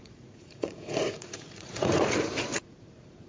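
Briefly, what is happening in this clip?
Shopping bags rustling and crinkling as lunch is unpacked, in several bursts.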